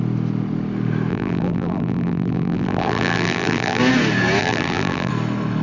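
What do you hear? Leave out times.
Snowmobile engine pulling through deep snow, its pitch rising and falling with the throttle.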